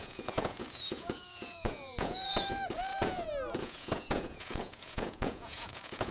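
Fireworks display: a rapid barrage of bangs and crackling, with whistling fireworks whose shrill whistles fall in pitch again and again, and a few whistles in the middle that rise and then fall.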